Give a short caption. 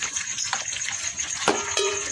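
Thick Balinese spice sauce with chicken feet and heads cooking in a wok: a steady sizzling hiss full of small crackling pops while it is stirred with a metal spoon.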